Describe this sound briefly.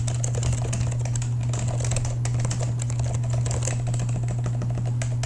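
Continuous typing on a Keebio Iris Rev. 3 split keyboard with an FR4 sandwich case, waxboiled SKCM Ivory Alps switches and Apple Extended Keyboard II keycaps: a very even stream of key clacks, over a steady low hum.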